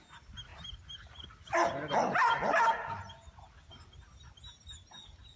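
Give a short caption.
Young dog barking in short bursts of a few barks each during rough play, several bursts spread out with quiet gaps between.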